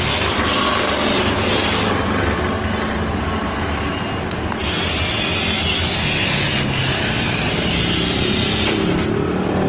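Remote-control toy excavator's small electric motors and plastic gears whirring steadily as it drives on its tracks and works its arm.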